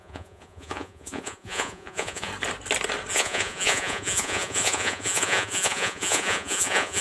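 Plastic pull-cord vegetable chopper pulled again and again, its spinning blades clattering and clicking through onion and cucumber in the bowl. The rattle starts about half a second in and grows louder from about one and a half seconds in.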